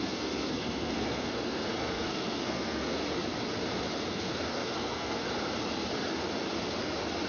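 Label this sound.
freight train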